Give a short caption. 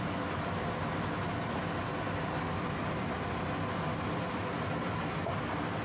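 Chilli chicken simmering in its sauce in a pan on the stove.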